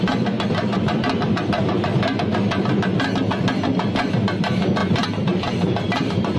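A group of chenda drums beaten fast with sticks, a loud, dense, unbroken roll of strokes.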